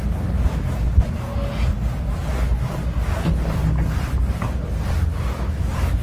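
Whiteboard being wiped with a cloth duster: a faint, quick series of rubbing strokes, with one short knock about a second in.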